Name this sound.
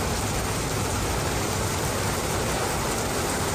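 rain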